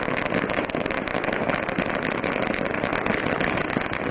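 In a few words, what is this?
firecrackers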